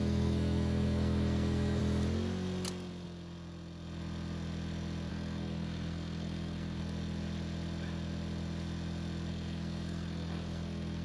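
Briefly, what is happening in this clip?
Small portable generator engine running steadily while powering an electric heat gun.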